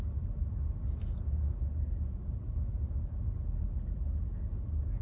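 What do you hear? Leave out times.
A steady low hum, with a few faint clicks.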